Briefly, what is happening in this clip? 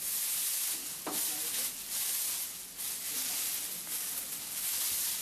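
Thin white disposable plastic apron rustling and crinkling in bursts as it is shaken open and pulled on over the head.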